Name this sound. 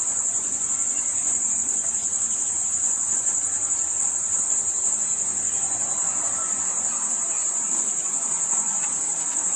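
insects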